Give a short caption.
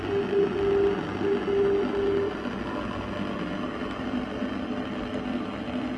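Longwave radio static and hiss from a homemade regenerative receiver, played through a small computer speaker, with a steady low hum.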